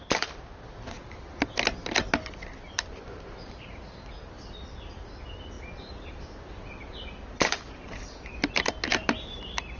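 Two shots from an Umarex/Hämmerli 850 AirMagnum CO2 air rifle in .177, sharp cracks about seven seconds apart. A second or so after each comes a quick run of smaller clicks as the bolt-action charging handle is cycled and the safety taken off.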